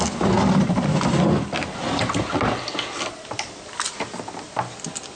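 Handling noises of the Sagan Life AquaBrick water filter being pressed onto its plastic container and screwed tight: a stretch of scraping and rubbing in the first second or so, then scattered small clicks and knocks.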